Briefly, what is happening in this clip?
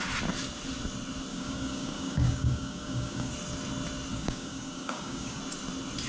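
Kitchen handling sounds.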